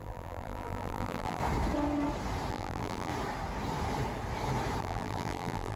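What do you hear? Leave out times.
A train passing close by.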